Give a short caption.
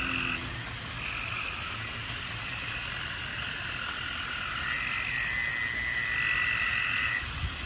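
A chorus of frogs calling, with many short overlapping calls.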